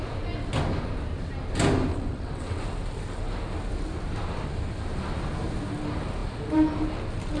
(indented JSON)
{
  "title": "Shulin Station, New Taipei City - walking into the Station",
  "date": "2012-06-20 11:50:00",
  "description": "Take the escalator, Escalator noise, walking into the Station\nBinaural recordings\nSony PCM D50 + Soundman OKM II",
  "latitude": "24.99",
  "longitude": "121.42",
  "altitude": "21",
  "timezone": "Asia/Taipei"
}